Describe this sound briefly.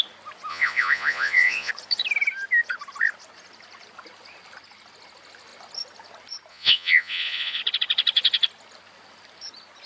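White-rumped shama, given as a female, calling in repeated bursts of short slurred whistles and chirps mixed with fast buzzy rattling trills.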